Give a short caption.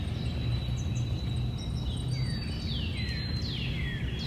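Songbirds singing outdoors.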